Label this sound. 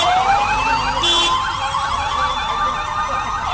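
siren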